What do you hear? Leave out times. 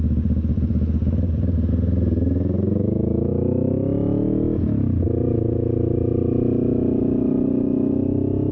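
Motorcycle engine heard from the rider's position while riding. It rises in pitch as it accelerates, drops back sharply several times, and runs steadily in between.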